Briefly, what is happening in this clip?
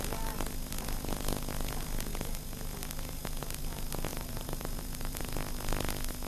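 Steady hiss and low hum of a worn VHS tape recording, with scattered faint crackles.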